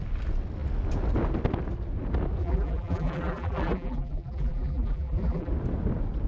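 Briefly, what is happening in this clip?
Loud wind buffeting on a GoPro's microphone during a fast mountain-bike descent on a dirt trail, with frequent short knocks and rattles from the bike and tyres hitting bumps.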